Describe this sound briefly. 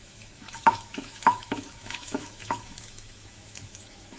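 Cashew nuts frying in a little ghee in a nonstick kadai, stirred with a wooden spatula.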